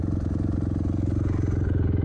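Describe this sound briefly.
Onboard sound of a Honda dirt bike's engine under way, its pitch climbing and falling again and again as the throttle is opened and closed.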